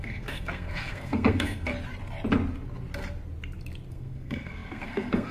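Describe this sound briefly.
Steel ladle stirring thick carrot semiya payasam in a pot, scraping and clinking against the pot's sides and bottom.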